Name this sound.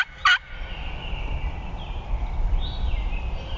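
turkey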